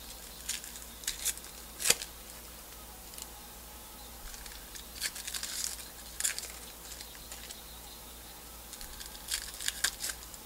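Foil wrappers of Panini Donruss Elite football card packs being torn open and crinkled by hand, faint and in short scattered rips. The sharpest tear comes about one and a half seconds in, with more rips near the middle and the end.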